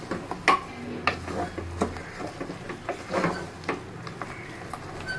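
Wooden spatula stirring food in an aluminium pressure cooker, knocking and scraping against the pot with irregular clacks. The loudest knocks come about half a second in and near the end.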